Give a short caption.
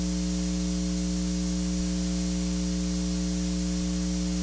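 Steady electrical mains hum with a faint hiss underneath, unchanging throughout; no other sound.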